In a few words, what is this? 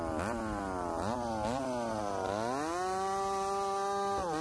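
chainsaw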